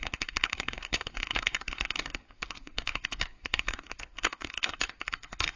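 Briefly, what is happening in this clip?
Fast, continuous typing on a custom 60% mechanical keyboard: lubed and filmed Durock linear 67g switches on a polycarbonate plate in a YMDK Diamond frosted polycarbonate case, with XDA keycaps. Dense, rapid keystroke clacks with a few brief pauses.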